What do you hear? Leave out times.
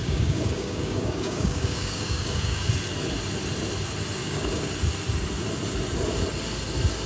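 Tomahawk steak sizzling on a hot cast-iron grill pan, a steady loud hiss of searing meat.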